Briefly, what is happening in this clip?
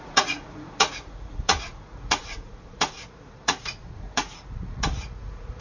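A knife chopping yellow squash against the bottom of a stainless-steel pan.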